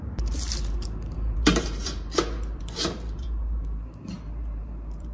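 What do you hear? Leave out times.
Stainless-steel steamer tier being handled and set onto its steamer pot: a few light metal clinks and knocks, over a low steady hum.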